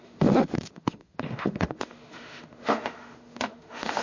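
Handling noise from a phone or camera being grabbed and fumbled: a string of knocks, thumps and rubbing right on the microphone, the loudest about half a second in.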